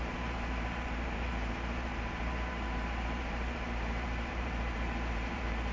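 Engine idling steadily, with a thin high hum over its low drone.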